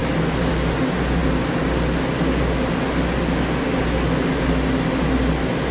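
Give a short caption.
Stationary diesel railcar idling at the platform: a steady low engine drone with a few hum tones above it.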